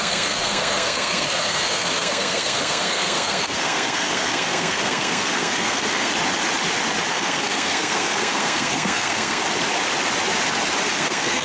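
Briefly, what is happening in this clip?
Shallow jungle stream rushing over rocks and small rapids.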